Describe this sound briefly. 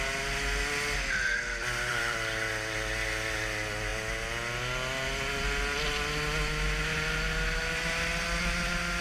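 Racing kart engine at full throttle on track, its pitch climbing steadily along the straights and falling off sharply as it lifts and brakes for corners, several times over.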